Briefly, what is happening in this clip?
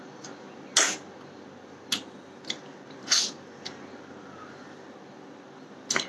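Close-up eating sounds: a person chewing mouthfuls of rice and snail curry eaten by hand, with about fifteen wet lip and tongue smacks and clicks at irregular intervals, a few of them much louder.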